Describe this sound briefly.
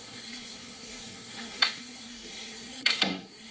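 Cups knocking as they are set down on and picked up from a table: a handful of short knocks and clinks.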